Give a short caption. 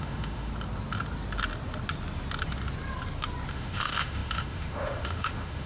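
Scattered small plastic clicks and taps as hands press and shift a 3D-printed PLA bracket against the back of a plastic pool light housing, over a low, steady background.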